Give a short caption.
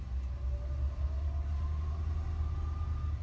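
Pickup truck driving, heard from inside the cab: a steady low engine and road rumble.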